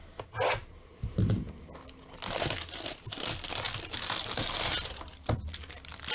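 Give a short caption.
Plastic shrink wrap being torn and peeled off a cardboard trading-card box, in a run of rips and crinkles.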